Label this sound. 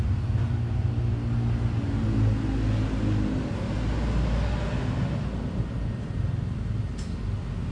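engine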